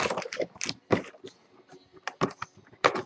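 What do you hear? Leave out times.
A sealed box of trading cards being opened by hand.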